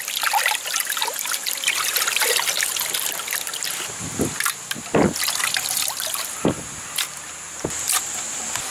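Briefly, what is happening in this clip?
Water poured over cut fish pieces in a clay pot, splashing and trickling, with hands rubbing and turning the wet pieces as they are washed.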